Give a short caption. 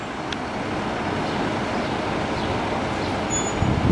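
Fire engine's diesel running steadily at idle in the station bay.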